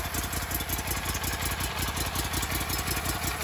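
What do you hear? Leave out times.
Mud Buddy Sport V 44 V-twin mud motor being started.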